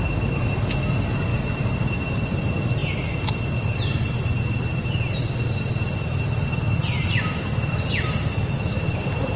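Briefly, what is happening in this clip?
Outdoor ambience of insects droning at a steady high pitch.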